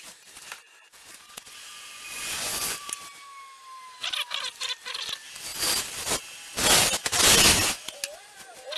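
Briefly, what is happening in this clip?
Bowl gouge cutting a spinning sugar pine blank on a wood lathe.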